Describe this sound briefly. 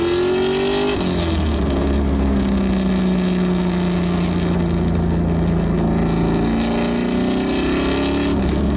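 6.2-litre LS3 V8 in a Mazda Miata pulling on the road, heard from inside the open cockpit.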